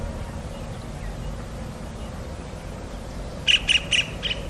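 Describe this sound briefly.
Common kingfisher calling.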